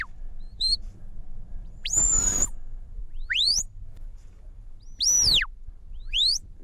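Shepherd's whistle commands to a working border collie: about six short, sharp whistles, some rising and some rising then falling, with one longer high steady note about two seconds in. The whistles are signals steering the dog as it brings the sheep in.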